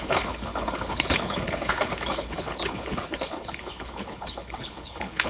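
Loaded fishing trolleys rattling and clicking as they are pushed along a grass path, with a few faint bird chirps.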